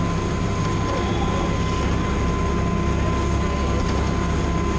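Montenvers rack railway train running, a steady low rumble with a constant thin whine.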